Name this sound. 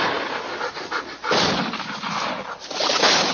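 gunshot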